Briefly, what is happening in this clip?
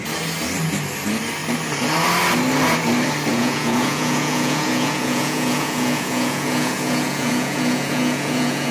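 Drag-race pickup truck doing a burnout, its engine held at high revs while the rear tyres spin and smoke.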